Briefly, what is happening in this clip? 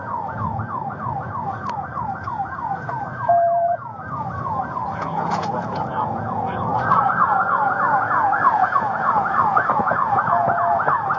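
Police car siren in a fast, rapidly repeating yelp, heard from inside the cabin over engine and road noise.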